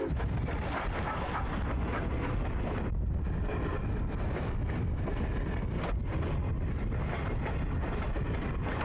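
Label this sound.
steam train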